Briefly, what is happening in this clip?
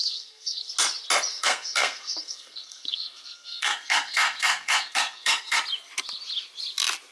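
A steel chisel driven by a hammer into a wooden board, cutting out a curved notch: sharp taps in several groups, with one fast run of strikes.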